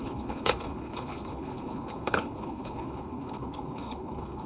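Small plastic clicks and handling rustle from pocket hand sanitizer spray bottles and their clips being fiddled with: one sharp click under a second in and another a little past two seconds, over a steady low hum.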